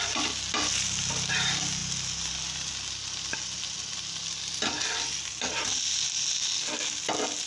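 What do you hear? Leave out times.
Indian mackerel frying in coconut oil on a flat tawa, a steady sizzle, broken by sharp clicks and scrapes of a steel spatula as the fried fish is lifted off.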